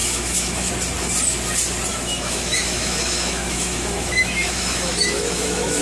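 Virginia V's triple-expansion steam engine running, a steady mechanical din with light regular clatter. Near the end, the boat's steam whistle starts to blow, several steady tones sounding together.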